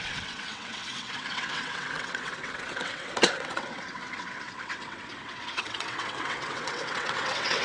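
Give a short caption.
Battery-powered Trackmaster toy locomotive running, a steady motor whir with clattering and sharp clicks as it and its trucks roll over plastic track. The sound swells a few times and drops back.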